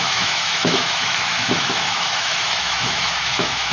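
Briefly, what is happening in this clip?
Chopped vegetables (onion, carrot, tomato) frying in oil in a saucepan with a steady sizzle.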